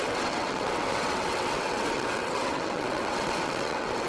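Heavy steel anchor chain of an aircraft carrier running out at speed as the anchor is let go: a loud, continuous rattle.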